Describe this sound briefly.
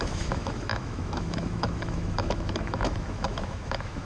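Low road and wind rumble of a fishing boat being towed on its trailer, with frequent irregular knocks and clattering from the boat and trailer rattling over the road.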